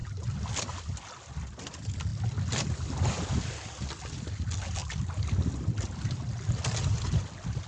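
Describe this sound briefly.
Wind buffeting the microphone and water slapping against a small wooden outrigger canoe, with sharp irregular knocks and clicks throughout as a hand longline is hauled in and fish are taken off it.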